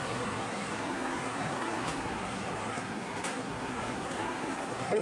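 Steady, loud rushing hiss of background noise with no words, with a few faint clicks. A brief, louder, muffled sound comes near the end.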